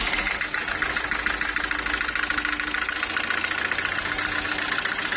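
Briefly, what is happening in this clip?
Large inline diesel engine catching and running steadily.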